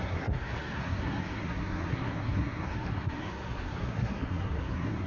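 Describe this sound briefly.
Steady road and engine noise of a car driving, heard from inside the car, with a few faint knocks. A louder low rumble cuts off abruptly a moment in.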